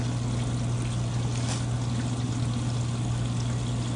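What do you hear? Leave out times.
Aquarium filter running: water trickling steadily over a steady low hum, with a few faint ticks.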